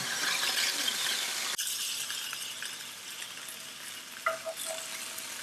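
Pork loin searing in hot vegetable oil in a cast-iron skillet, a steady sizzle. The sizzle drops suddenly about two seconds in and goes on more quietly, with a few light clinks of metal tongs against the pan near the end.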